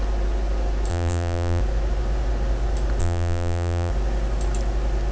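Three faint computer mouse clicks, each a quick double tick, about a second in, at about three seconds and near five seconds. Under them runs a steady low electrical hum.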